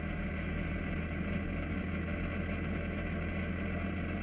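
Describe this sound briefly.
Quad (ATV) engine running steadily under way on a gravel road, its low note holding even.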